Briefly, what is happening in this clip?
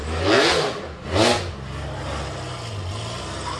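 Drift cars, among them a Dodge Viper, engines revving hard and falling away again and again through a slide, with sharp drops on lift-off, over tyres squealing and skidding.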